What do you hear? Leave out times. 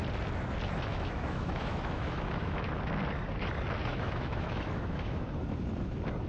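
Loud, steady rumble of a moving vehicle, with wind buffeting the microphone in short gusts.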